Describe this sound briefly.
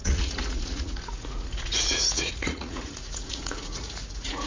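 Crisp Cheetos-crusted cheese stick crackling as gloved hands handle it and break it apart close to the microphone.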